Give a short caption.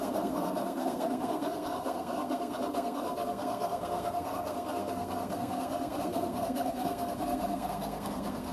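Bachmann G-scale Climax model locomotive running along the track, its Soundtraxx Tsunami sound decoder playing a fast, steady rasping steam chuff through the locomotive's small speaker. The sound swells a little now and then.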